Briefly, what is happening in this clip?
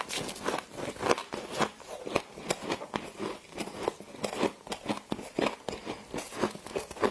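Close-miked biting and chewing of freezer frost: dense, irregular icy crunches throughout.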